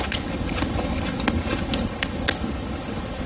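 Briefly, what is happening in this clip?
Wood campfire crackling faintly.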